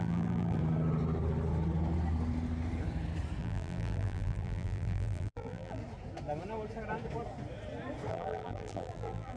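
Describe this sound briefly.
Busy market and street ambience.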